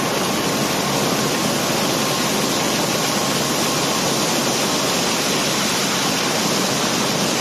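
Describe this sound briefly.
Cobblestones sliding and pouring steadily out through the discharge opening in a barge's hold, stone tumbling on stone in one continuous, unbroken rush.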